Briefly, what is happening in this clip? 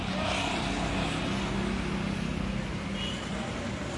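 Street noise with a vehicle engine running steadily, a low hum under a constant haze.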